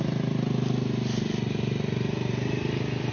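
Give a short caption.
Vehicle engine running hard under load.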